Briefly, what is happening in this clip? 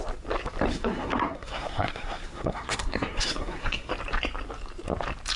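Close-miked eating: a person biting into and chewing chunks of braised meat, with irregular mouth smacks and clicks throughout.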